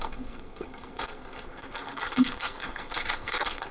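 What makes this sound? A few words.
pack wrapper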